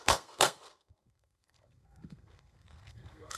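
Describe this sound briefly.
A string of pistol shots in a practical-shooting course of fire.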